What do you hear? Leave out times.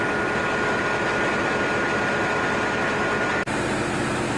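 Class 68 diesel-electric locomotives' Caterpillar V16 engines idling, a steady diesel running note with a high steady whine that comes and goes.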